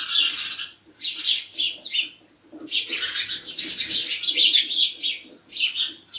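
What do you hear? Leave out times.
A group of sparrows chattering.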